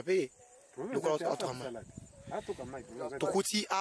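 People talking, with short pauses between phrases.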